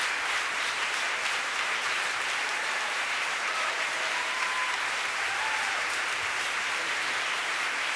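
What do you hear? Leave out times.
Audience applauding steadily.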